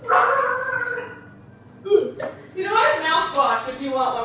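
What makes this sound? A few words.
human groan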